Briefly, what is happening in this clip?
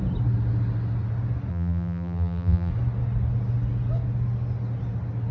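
An engine running steadily with a low, even hum.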